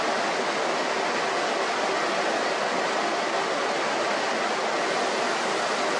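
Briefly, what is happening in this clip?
Steady, even rushing noise of a ceramics workshop, with no separate knocks or clatters standing out.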